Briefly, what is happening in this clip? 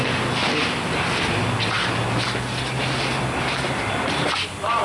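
Indistinct chatter from several young people moving through a building, with footsteps and scattered knocks and thumps.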